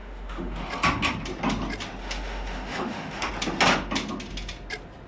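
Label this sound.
clock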